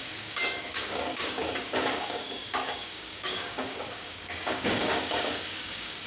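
Metal spatula scraping and knocking against a metal kadai, stirring a thick onion-tomato masala as it fries over a steady sizzle. The scraping stops about five and a half seconds in, leaving the sizzle alone.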